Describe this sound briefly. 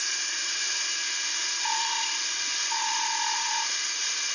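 Vernon metal lathe running under a light turning cut, a carbide tool on a metal shaft: a steady machine whine over a hiss.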